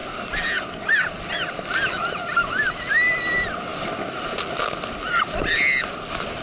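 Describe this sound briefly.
Water rushing and slapping against an inflatable tube towed at speed behind a motorboat, with sharp splashes. High-pitched shrieks break in several times.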